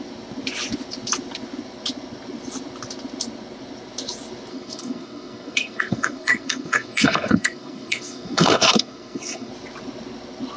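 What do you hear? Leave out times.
Scattered small clicks and taps.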